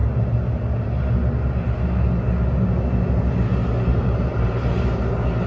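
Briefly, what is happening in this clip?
Combine harvester with a corn head running steadily as it harvests dry corn, its engine drone slowly growing louder as it approaches.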